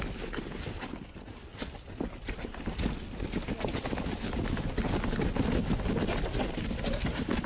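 Mountain bike rolling downhill on a dirt trail covered in dry leaves: tyres crunching over leaves and dirt and the bike rattling over bumps in a dense run of irregular clicks, with wind rumbling on the microphone.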